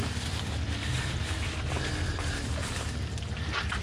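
Steady low rumble of background noise on a small fishing boat on open water, with a few faint ticks.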